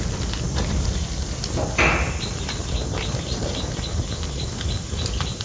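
Burning matchsticks crackling in an open fire around a foil-wrapped fish: scattered small crackles and pops, with a brief hiss about two seconds in, over a steady low rumble.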